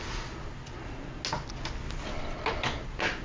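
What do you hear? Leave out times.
Plastic clips of a laptop's bottom cover snapping into place as the panel is pressed down around its edges: a string of sharp clicks and snaps.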